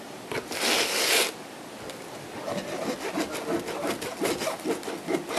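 A person chewing a slice of pizza close to the microphone: irregular small wet clicks and crackles over a few seconds, after a short rasping hiss about a second in.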